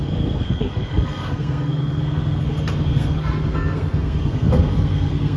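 A machine running with a steady low drone, with a few clicks and knocks over it.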